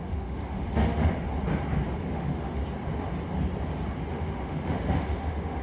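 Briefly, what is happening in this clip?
Hankyu commuter train heard from inside the car: a steady low rumble of wheels and running gear, with scattered short clicks from the rails, as the train runs in alongside the station platform.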